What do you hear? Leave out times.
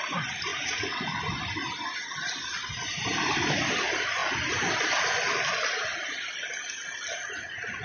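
Shallow seawater sloshing and splashing steadily as a person wades and reaches into it by hand.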